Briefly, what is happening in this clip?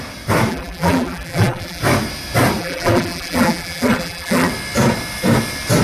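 Steam locomotive 3265, a NSW 32-class 4-6-0, pulling away with a train.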